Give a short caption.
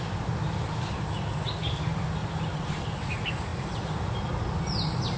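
Birds chirping in short quick notes over a steady hum of traffic and outdoor background noise.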